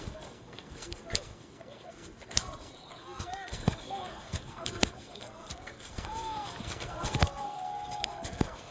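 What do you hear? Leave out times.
Phone microphone rubbing and knocking against clothing as its carrier walks: irregular thumps and rustles.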